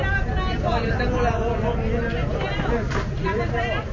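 Voices of people talking close by among the market stalls, over a steady low rumble.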